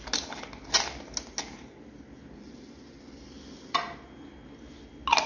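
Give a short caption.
Short bursts of rustling and pouring, with scattered clicks, as small beads, glitter and plastic trinkets are handled and added to a clear plastic tub.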